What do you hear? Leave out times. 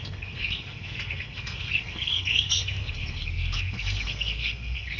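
Dense, continuous chorus of hundreds of week-old chicks peeping, with a low steady hum underneath.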